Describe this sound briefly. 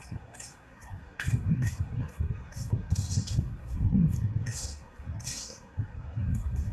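A steel spoon stirring a watery brown paste in a clay bowl, clinking and scraping against the bowl again and again at an uneven pace, over a low wet churning sound.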